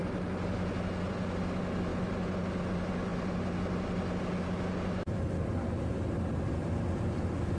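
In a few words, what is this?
boat engine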